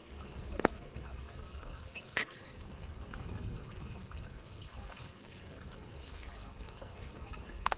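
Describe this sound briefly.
Small stream flowing steadily, with a steady high-pitched whine throughout and a few sharp clicks.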